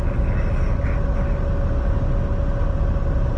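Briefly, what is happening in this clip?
Volvo semi truck driving at a steady speed: a constant drone of engine and road noise with an even hum running through it, and a few faint ticks.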